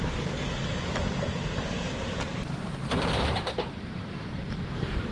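Mountain-bike jump onto an inflatable airbag landing bag: a steady low rumble, with a louder rushing burst about three seconds in as a rider goes off the ramp and into the bag.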